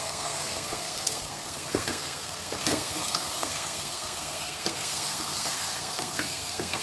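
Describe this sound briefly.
Pressure-cooked mutton pieces sizzling in hot oil and ghee in a pot as they are added and stirred with a wooden spatula.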